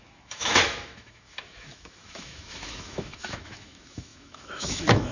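Rustling, handling noises and knocks as someone climbs into a car's driver's seat through the open door, with a louder thump about five seconds in.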